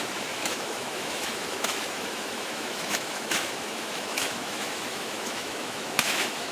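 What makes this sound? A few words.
stream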